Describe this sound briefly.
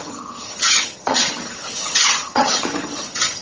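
Wooden spatula scraping roasted lentils (urad dal and parippu) across a metal kadai and tipping them into a steel bowl.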